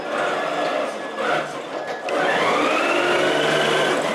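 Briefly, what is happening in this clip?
Electric motor and gearbox of a HG P408 RC Humvee whining in several bursts of throttle, the pitch rising as it speeds up in each run, with short lulls between.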